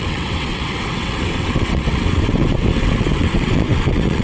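Kubota DC-105X combine harvester running as it cuts rice, its diesel engine and threshing machinery making a steady low noise that gets louder about halfway through as the machine comes closer.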